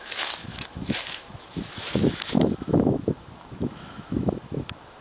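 Footsteps through dry leaf litter and undergrowth, with leaves and twigs brushing past, in an irregular run of crunches.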